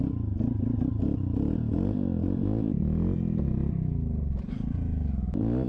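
Kayo pit bike's YX 140cc single-cylinder four-stroke engine being ridden, revving up and falling back again and again. A quick sharp rise comes near the end.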